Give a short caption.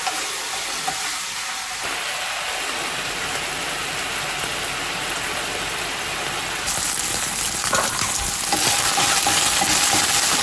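Food sizzling and frying in a hot pan.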